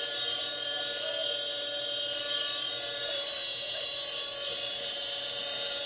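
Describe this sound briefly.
Helicopter turbine engine whining steadily at a high, even pitch, with rotor and engine noise beneath. It is heard as playback of helicopter videos through computer speakers.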